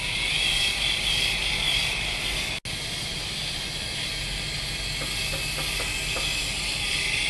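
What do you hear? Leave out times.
Small electric drive motors and gearboxes of a homemade four-wheel-drive, four-wheel-steering RC car whirring steadily and high-pitched as it drives and turns on concrete.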